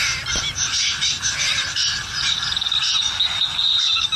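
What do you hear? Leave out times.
A dense chorus of short animal calls: many quick chirps packed close together, with a steady high trill running under them for much of the time.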